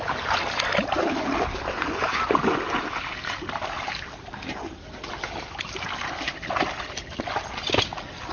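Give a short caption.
Hands splashing and sloshing through shallow muddy water, groping for fish, in irregular splashes.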